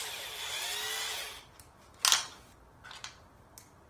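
Cordless drill-driver whining as it backs out the screws of a plastic receiver box, its pitch dipping and rising, then stopping about one and a half seconds in. A sharp clack follows, then a few lighter clicks.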